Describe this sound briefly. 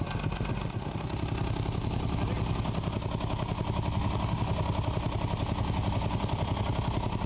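Gas-engined jumping jack (tamping rammer) running, its foot pounding the ground in a rapid, even rhythm as it compacts sand fill.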